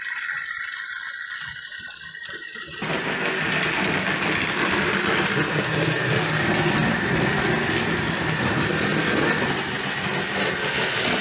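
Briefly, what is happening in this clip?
Hornby OO-gauge model of an LMS Stanier Class 5 4-6-0 running round the track: its small electric motor whirring and its wheels rolling on the rails in a steady rushing hiss, with a few sharp clicks.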